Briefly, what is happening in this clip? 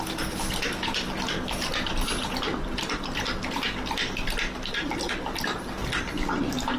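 Grey pit bull drinking milk from a plastic basin: quick, regular wet laps, with the tongue and muzzle knocking against the plastic.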